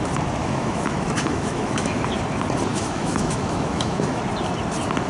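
Tennis balls bouncing on a hard court: scattered sharp knocks at irregular intervals, over a steady background hiss.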